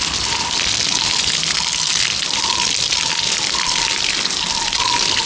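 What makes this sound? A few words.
garden hose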